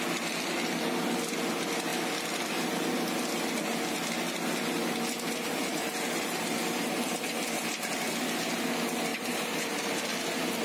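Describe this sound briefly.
Ajax Fiori Argo 2000 self-loading concrete mixer running with a steady hum from its engine and turning drum, while wet concrete with gravel rasps and slides down its steel discharge chute.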